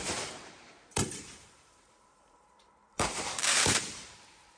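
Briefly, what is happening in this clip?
Consumer aerial fireworks firing in succession.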